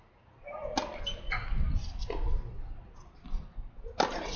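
Tennis ball struck by rackets and bouncing on the hard court during a rally: sharp pops about a second in, again at about one and a half and two and a half seconds, and a louder, longer smack a little after four seconds.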